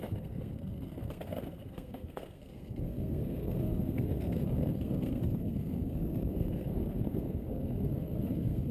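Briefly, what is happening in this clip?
Wind rushing over a helmet-mounted camera's microphone and mountain-bike tyres rumbling and chattering over a rough dirt downhill trail at speed.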